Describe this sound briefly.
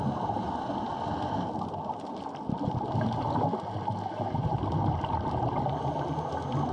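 Muffled underwater noise picked up by a GoPro camera submerged while snorkeling: a dull, rushing wash of moving seawater, strongest in the low end with almost nothing high.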